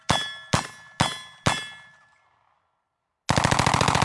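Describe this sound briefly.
MK18 carbine with a 10.3-inch barrel firing 5.56 M193 rounds.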